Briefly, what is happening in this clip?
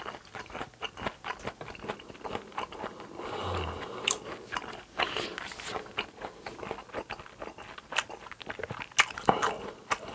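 Close-miked eating sounds: a person biting into and chewing a block of Spam coated in spicy mayo sauce, with many short mouth clicks throughout and a few louder spells of chewing.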